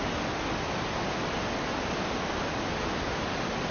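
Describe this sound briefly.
Steady rushing water, an even unbroken hiss and roar with no changes.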